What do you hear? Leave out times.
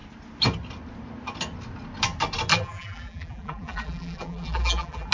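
Pliers working the springs and fittings of a Peugeot Boxer's rear drum brake shoes.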